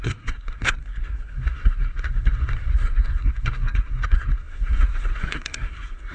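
English bull terrier running and romping with a camera strapped to its back: irregular thumps and knocks from its footfalls and jolting body, over a steady rumble of wind and rubbing on the camera housing.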